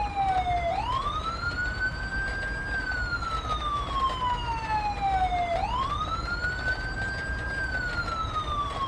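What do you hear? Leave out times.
A wailing siren in a slow repeating cycle: the pitch climbs quickly.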